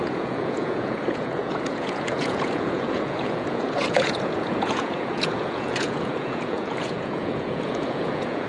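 Sea water lapping and washing against the hull of a small wooden canoe, a steady wash with a few short splashes or knocks about four to six seconds in.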